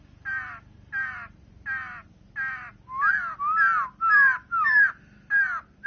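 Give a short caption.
Caged laughingthrush (poksay) singing loudly.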